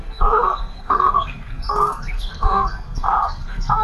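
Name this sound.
bird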